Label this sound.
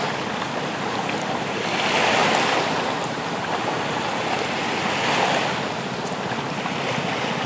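ocean waves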